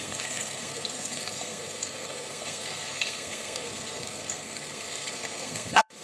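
Rice manchurian balls deep-frying in hot oil in a steel kadhai: a steady sizzle with light crackles. A single sharp click comes at the very end.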